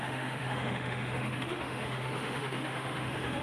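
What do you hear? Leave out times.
New Holland 8060 combine harvester running steadily, a continuous engine and machinery hum.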